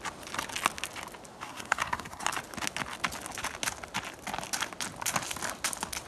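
A horse's hooves crunching on gravel as it walks, an irregular run of sharp crunching steps.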